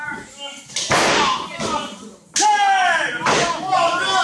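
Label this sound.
wrestling ring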